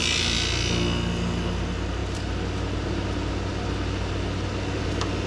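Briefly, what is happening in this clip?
Vintage window air conditioner starting up: a string of clicks and knocks.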